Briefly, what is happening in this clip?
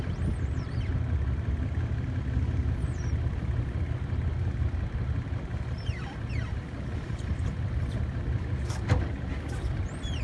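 A sailing yacht's inboard engine running in reverse while the boat backs into a berth.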